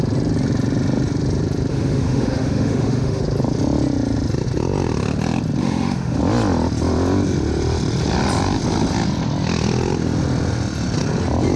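Yamaha Raptor 250 quad's single-cylinder four-stroke engine running under load while riding, heard from on board; the engine pitch rises and falls several times in the middle as the throttle is worked.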